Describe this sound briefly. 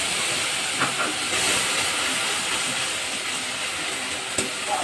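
Water-thinned spice paste sizzling hard in hot oil in a metal kadai, a steady hiss that slowly fades as the water in the paste boils off.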